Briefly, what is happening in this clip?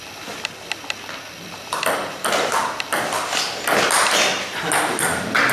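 Table tennis ball ticking on the table as the server bounces it.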